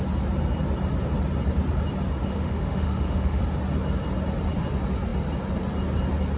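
Steady low drone of diesel trains running at idle, with the general noise of a busy rail yard.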